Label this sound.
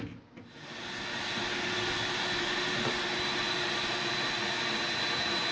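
screwdriver knocks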